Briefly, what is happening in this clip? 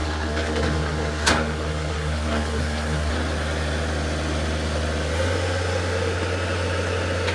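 Bobcat 773 skid steer loader's diesel engine running steadily.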